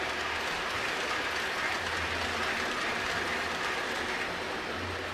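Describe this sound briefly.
O gauge Lionel model trains running on three-rail track: a steady rolling rumble of wheels and motors as a string of passenger cars passes close by.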